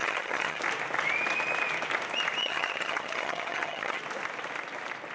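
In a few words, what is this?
applause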